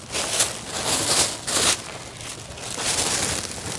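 Cloth rustling and handling noises in several short bursts as a hot wool fomentation pack and towels are picked up and moved.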